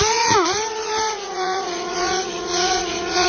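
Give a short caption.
Handheld power drill/driver motor running under load.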